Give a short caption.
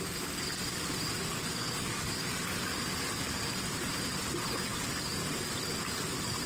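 Steady insect chirring, a thin high buzz that holds unchanged throughout, with a few faint knocks and rustles.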